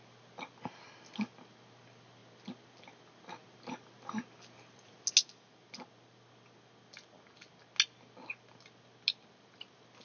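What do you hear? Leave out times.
Fox squirrel gnawing and chewing a peanut in the shell: irregular sharp crunches and clicks as the shell is bitten.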